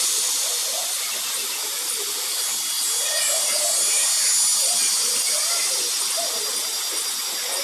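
Steady high-pitched hiss of outdoor background noise, with faint indistinct sounds underneath.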